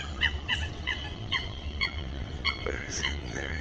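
Waterfowl on the lake calling: a quick run of short, repeated calls, about three a second.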